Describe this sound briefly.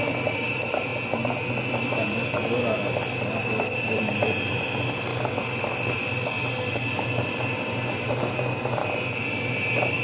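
Stainless-steel colloid mill running steadily under load, grinding tiger nuts into milk, with its slurry recirculating through the return pipe into the hopper; a constant motor hum with a steady high whine.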